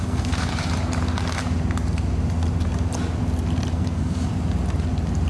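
Steady low machine hum, with scattered light clicks and crackles over it.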